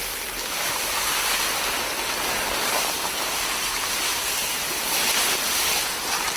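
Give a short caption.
Steady wind noise on the microphone, with several swells of rustling from long grass and clothing as people crawl through it.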